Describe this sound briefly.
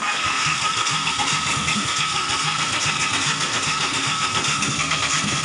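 Yanmar three-cylinder marine diesel cranked on its electric starter.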